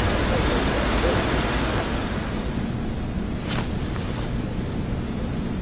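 Crickets chirring steadily and faintly, with a single soft click a little past the middle.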